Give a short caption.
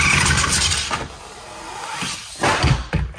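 Electric motors of a remote-control skateboard toy whirring as it drives and spins across a tabletop.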